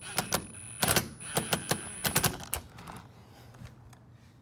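Cordless impact driver driving a screw into the aluminum door frame, in a run of short rapid rattling bursts with a high motor whine. It stops about three seconds in.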